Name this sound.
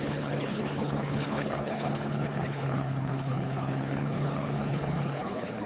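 engine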